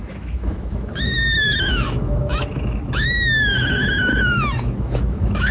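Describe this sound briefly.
Very young kitten mewing over and over.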